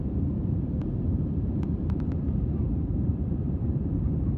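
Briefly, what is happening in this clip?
Steady low roar of an Airbus A320's engines and slipstream heard from inside the passenger cabin in flight, with a few faint clicks.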